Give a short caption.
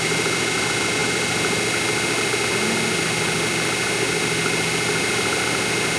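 Metal lathe running steadily with its spindle turning at about 816 rpm: an even machine drone with a constant high-pitched whine over it.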